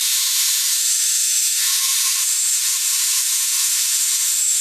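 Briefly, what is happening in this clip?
Angle grinder with a thin cut-off disc cutting a steel tool blank.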